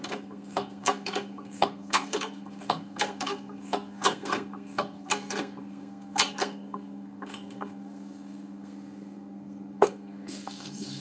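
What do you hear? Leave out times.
H-frame hydraulic shop press being pumped by hand to press a steel hub into its flange.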